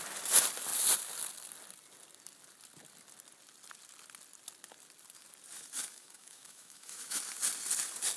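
Dry fallen leaves crunching and rustling as a dog and its handler move through the leaf litter and brush. The rustling is loud in the first second or so, dies down, and picks up again about seven seconds in.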